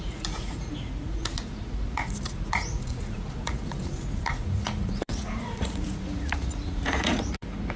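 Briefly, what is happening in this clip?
Scattered light clicks and taps of a spoon scraping blended kale paste out of a plastic chopper cup onto a ceramic plate.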